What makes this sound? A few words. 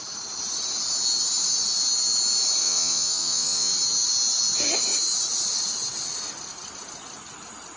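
insects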